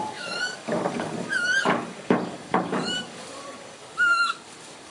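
Baby macaque giving several short, high-pitched squeaking calls, mixed with a few sharp knocks of the plastic toy dump truck being pushed and bumped on the wooden tabletop.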